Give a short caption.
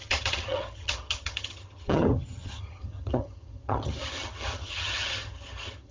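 Light clicks of a screwdriver on an electric motor's terminal screws.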